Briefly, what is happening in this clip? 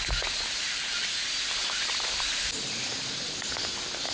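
Steady high hiss of outdoor summer ambience.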